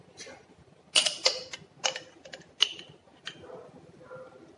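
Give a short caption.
Sharp, irregular clicks and taps, about seven in all, from a plastic mayonnaise squeeze bottle being picked up, opened and squeezed out over a bowl of shredded cabbage.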